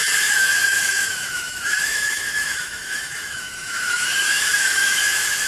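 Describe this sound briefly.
Tiny Whoop micro quadcopter (Blade Inductrix) in flight: a high whine from its small brushed motors and ducted propellers, its pitch wavering up and down with throttle, over a steady hiss.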